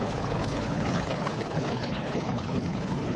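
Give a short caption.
Engines of old military vehicles, a truck, a Land Rover and a WWII jeep, driving past one after another on a dirt track.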